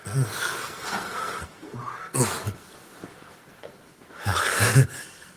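A person breathing heavily, with three short breathy vocal sounds about two seconds apart.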